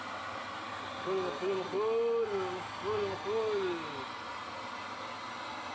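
A gas burner runs with a steady rushing noise under a flat steel wok that is being heated to season it. A voice calls out a few drawn-out sounds between about one and four seconds in.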